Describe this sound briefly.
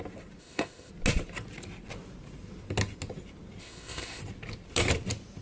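Irregular plastic clicks and light knocks as a black plastic belt pulley is handled and pressed onto its shaft in an open plastic machine case.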